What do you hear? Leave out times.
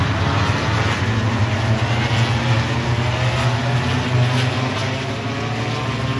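MotoGP racing motorcycles going past at speed, several high-revving four-stroke engines at once, their pitches gliding up and down as they accelerate and pass.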